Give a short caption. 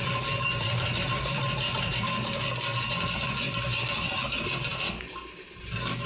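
Saladmaster hand-cranked food processor shredding a carrot through its number 3 cutting cone.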